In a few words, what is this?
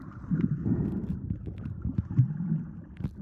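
water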